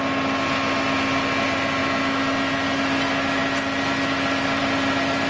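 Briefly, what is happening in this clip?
An engine running steadily at a constant pitch, unchanged throughout.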